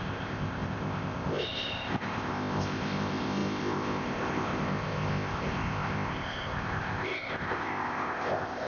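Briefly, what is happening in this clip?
Street traffic: engines running and cars passing on a city road, a steady mix of engine hum and tyre noise.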